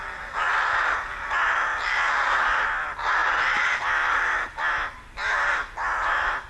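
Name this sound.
rook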